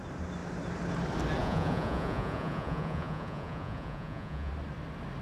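Road traffic: a car passing close by on the street, its tyre and engine noise swelling to a peak about one and a half seconds in and then easing, over a steady low hum.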